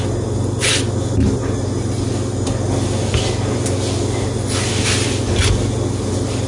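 Large kitchen knife slicing through raw squash and knocking down onto a wooden cutting board: short scraping slices, a sharp knock about one and a half seconds in, and softer knocks near the end, over a steady low hum.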